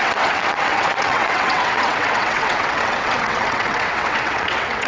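Audience applauding, a dense, even clapping that slowly dies down.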